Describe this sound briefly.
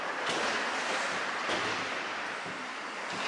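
Ice hockey play on an indoor rink.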